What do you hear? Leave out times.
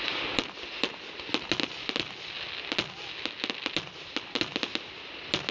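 Fireworks display.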